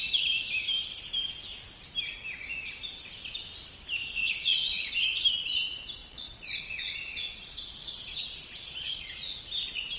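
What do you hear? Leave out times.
Songbird singing.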